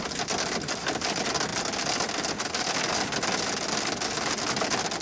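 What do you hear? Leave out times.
Heavy rain pelting the windshield and body of a moving vehicle, a dense crackle of drops, heard from inside the cabin. Before and after it comes the steady low drone of engine and road noise, and the sound changes abruptly a few times where clips are spliced together.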